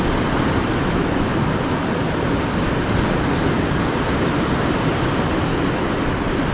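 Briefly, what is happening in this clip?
Steady rush of wind on the microphone mixed with lake waves washing against breakwall rocks, even and mostly low in pitch, with no separate knocks or clicks.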